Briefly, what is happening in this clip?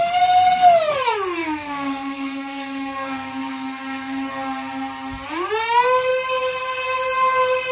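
Whine of a 30 mm electric ducted fan on a small indoor flying model.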